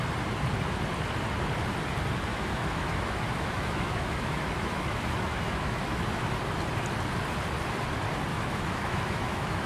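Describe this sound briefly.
Steady rush of a small, fast-flowing river, with a low rumble beneath it.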